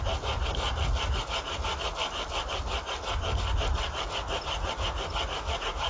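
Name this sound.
hand saw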